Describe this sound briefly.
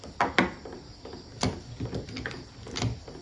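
Small plastic cosmetic items taken from a makeup pouch and set down on a wooden tabletop: faint light taps and clicks, singly and in small clusters.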